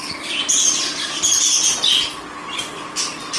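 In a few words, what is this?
budgie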